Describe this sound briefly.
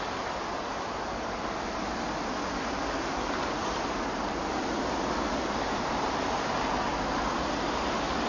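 Steady rumble of distant road traffic, with no bird calls standing out.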